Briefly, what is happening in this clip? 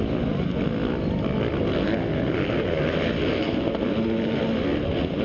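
Motocross dirt bike engine racing.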